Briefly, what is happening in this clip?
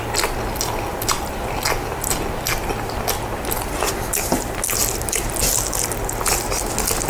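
A person chewing mouthfuls of rice and chicken liver and gizzard curry close to the microphone: steady wet mouth clicks and smacks, many small ones in quick succession with no pause.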